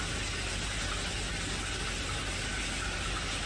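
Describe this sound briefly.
Steady, even hiss of background noise with a low hum and a faint wavering high tone.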